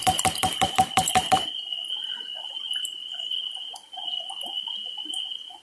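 A steady, high-pitched insect drone. A rapid run of sharp knocks, about six a second, stops about a second in.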